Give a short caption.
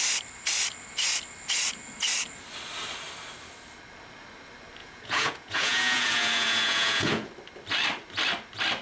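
Cordless drill driving screws into a wooden carpet transition strip: short trigger bursts.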